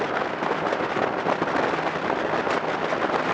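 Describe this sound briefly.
Steady road and wind noise from a car travelling at highway speed, an even rushing hiss with no engine note standing out.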